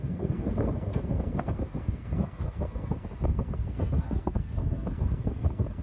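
Wind buffeting the microphone of a moving boat: a loud, gusty rumble with crackles, with the boat's running noise and the water beneath it.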